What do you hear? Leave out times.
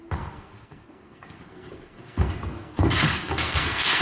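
A fencing exchange with steel training swords.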